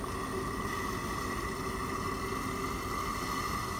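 Steady mechanical running of a supercritical CO2 extraction machine, a constant hum with a steady whine on top. A short click right at the start.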